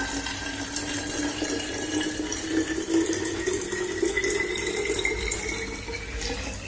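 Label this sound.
water pouring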